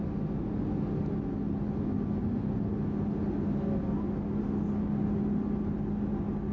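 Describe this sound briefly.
Cabin sound of a Stockholm X10 electric commuter train.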